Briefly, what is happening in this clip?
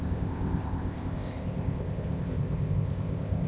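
Low, steady engine rumble of a motor vehicle running close by, its pitch drifting a little, with scattered light clicks of a cat chewing wet food chunks.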